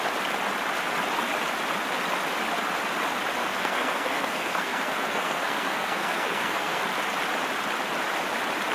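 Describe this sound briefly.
Small spring creek running steadily: an even, unbroken rush of flowing water.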